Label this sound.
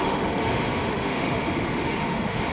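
background noise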